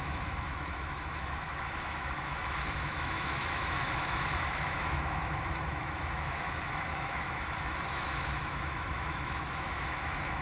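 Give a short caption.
Steady rush of air over the camera microphone on a hang glider in flight, with no changes or breaks.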